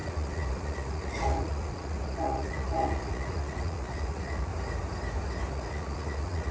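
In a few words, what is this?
diesel locomotive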